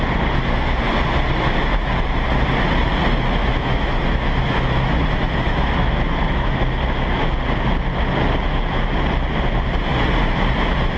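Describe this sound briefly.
Steady, loud rush of air in the flight chamber of a vertical wind tunnel for indoor skydiving, driven up through the mesh floor past the flyers, with wind buffeting the microphone.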